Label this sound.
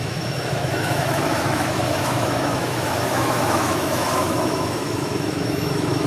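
engine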